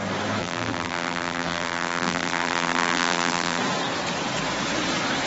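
Car driving along a road: steady tyre and road noise with a low engine hum. A single short thump comes near the end.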